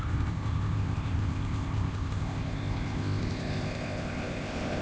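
A motor vehicle's engine running with road noise while driving, a steady low hum that grows louder near the end.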